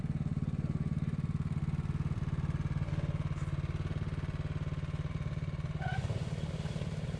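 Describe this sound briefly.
Honda HSS928 snowblower's single-cylinder engine running steadily under load while its auger and impeller chew through and throw heavy wet snow and slush.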